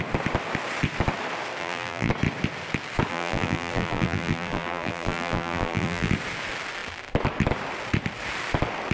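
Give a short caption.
A rack of Magnus 5-ball roman candles firing together.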